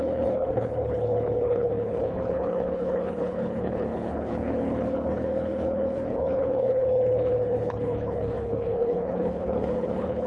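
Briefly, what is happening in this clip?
KTM 890 Adventure's parallel-twin engine running under load at a brisk riding pace, its note rising and falling gently with the throttle.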